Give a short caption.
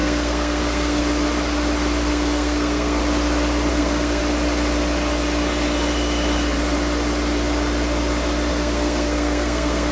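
ANCA CNC tool grinder running, a steady hum with a hiss of coolant spray, as its grinding wheel cuts the corner-radius gash on an end mill.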